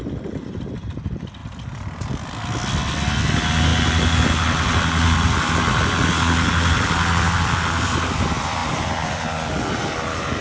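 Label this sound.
paramotor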